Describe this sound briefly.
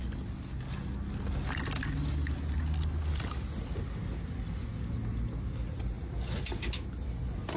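Plastic chargers and cables being rummaged and picked up by hand: scattered sharp clicks and knocks over a steady low background rumble.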